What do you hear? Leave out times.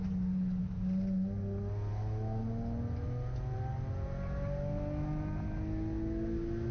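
Sports car engine heard from inside the cabin during a track lap.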